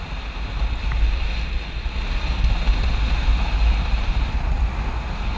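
Wind of a paraglider's flight rushing over the microphone: a steady low buffeting with a fainter hiss above it.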